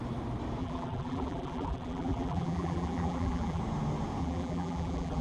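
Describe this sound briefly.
A fishing boat's motor running steadily under way, with water rushing along the hull and wake.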